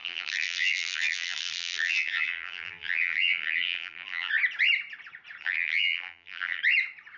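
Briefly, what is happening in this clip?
A flock of cockatiels chattering and calling, with many short chirps and whistles overlapping.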